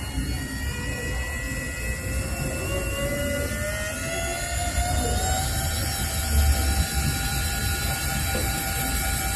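The small electric motor of a homemade RC dump truck's tipping mechanism whining as it raises the dump bed, rising slowly in pitch and growing louder as the bed lifts.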